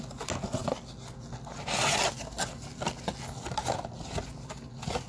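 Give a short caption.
Plastic wrapping of a trading-card blaster box and its packs being cut and torn open, crinkling and tearing in irregular bursts with scattered small clicks.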